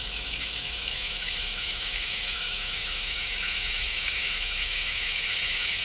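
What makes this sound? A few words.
frying meat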